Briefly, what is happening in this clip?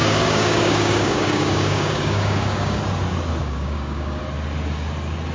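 2006 Orion V transit bus pulling away and accelerating.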